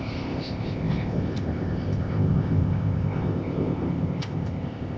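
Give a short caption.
Twin-engine jet airliner passing low overhead: a loud, steady engine rumble.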